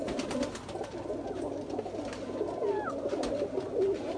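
A loft full of domestic pigeons cooing, many voices overlapping in a steady murmur, with a few scattered faint clicks.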